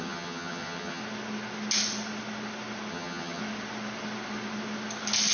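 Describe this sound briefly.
MIG welder laying tack welds on sheet steel.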